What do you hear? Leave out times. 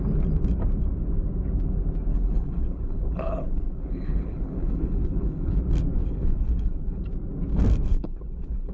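Cabin rumble of a 2000 Honda Insight being driven along a winding road, tyre and engine noise picked up by a dashcam.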